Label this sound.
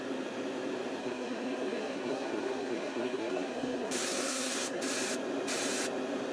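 airbrush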